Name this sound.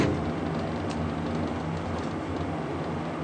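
elevator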